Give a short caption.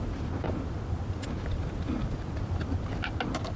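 Scattered light clicks and taps of a hand screwdriver driving a small screw through a screw-on cable tie mount into a wooden bike frame.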